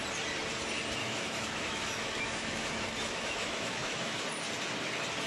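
Automatic waste-paper baler and its inclined chain conveyor running, a steady mechanical rattle as the conveyor carries cardboard up, with a faint steady hum beneath.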